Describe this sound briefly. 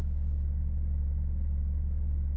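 Heavy diesel truck engine idling steadily, a constant low hum, from a Scania S500 sitting bogged down.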